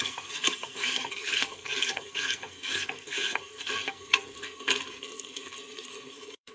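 A ladle is stirring garlic-onion paste frying in hot oil in a pressure cooker pot. There is a sizzle and about two scraping strokes a second, with sharp clicks of the ladle against the pot's side. The stirring eases off near the end.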